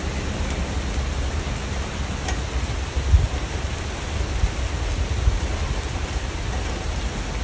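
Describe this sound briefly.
Steady rain falling, an even hiss of drops. Several brief low rumbles rise under it through the stretch.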